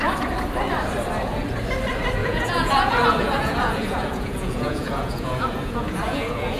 Aarau, Kirchplatz, Abendstimmung, Schweiz - Kirchplatz abends
Still the same evening stroll, place in front of the church, the church bells toll a quarter to nine. In front of the 'Garage' people are chatting.
28 June 2016, 20:40